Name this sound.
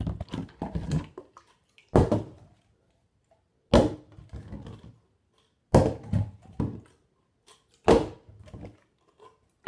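water bottle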